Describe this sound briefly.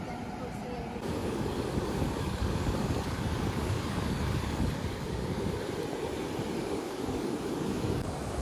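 A helicopter passes overhead.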